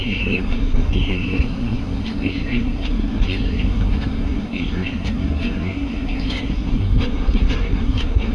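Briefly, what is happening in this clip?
Small birds chirping: many short high notes, some sweeping down in pitch, over a steady low hum and outdoor rumble.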